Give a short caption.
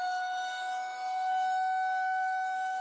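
Federal Signal 2001-130 electromechanical outdoor warning siren sounding its steady alert tone for a snow emergency.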